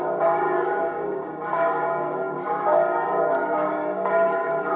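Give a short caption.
Five bronze church bells from San Rufino Cathedral's six-bell ring in E-flat, electrically swung together in a continuous festive peal (a 'distesa'). Their strokes overlap steadily in a dense clangour.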